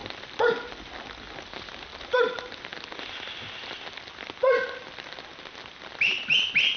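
Steady rain falling, with a dog barking three single times a couple of seconds apart, and a quick run of high-pitched calls near the end.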